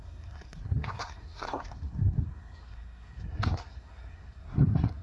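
Feet squelching and sloshing through shallow irrigation water and soft wet mud, about five separate splashy steps, over a low steady rumble.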